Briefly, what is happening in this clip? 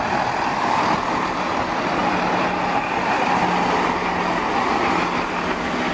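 Class 165 'Turbo' diesel multiple unit rolling slowly past as it arrives at the platform: diesel engine and wheel-on-rail noise, steady throughout.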